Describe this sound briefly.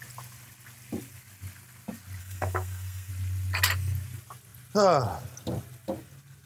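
A spatula stirring food in a pot, with light frying sizzle and scattered clinks and knocks of utensils.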